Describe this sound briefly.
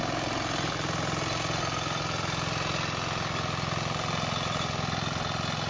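Engine of a walk-behind reaper binder running steadily while the machine cuts and binds wheat.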